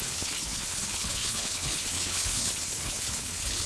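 Corn tortillas with melting cheese and shredded beef birria sizzling steadily on a hot flat-top griddle as consommé is spooned onto them.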